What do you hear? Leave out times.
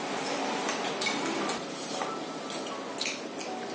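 Close-up eating sounds: wet chewing and mouth smacks of curry and rice eaten by hand, with scattered clicks of a serving spoon and fingers on plates and the curry bowl.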